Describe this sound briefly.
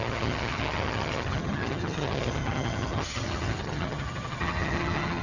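Natural-gas Freightliner M2 garbage truck with an Amrep automated side-loader arm at work. The engine's pitch rises and falls again and again as the hydraulic arm grabs, lifts and tips curbside carts.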